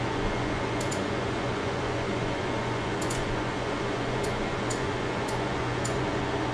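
A few faint, sharp clicks, scattered irregularly about seven times, over a steady low room hum.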